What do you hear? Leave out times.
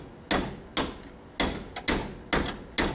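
A 16-ounce ball-peen hammer striking the head of a new steel hinge pin, driving it into a 1973 Barracuda upper door hinge: the last blows that seat the pin fully.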